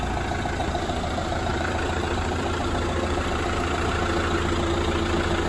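Chausson motorhome's engine idling steadily, heard from outside the vehicle. It has been left running to warm up and clear ice and mist from the windscreen.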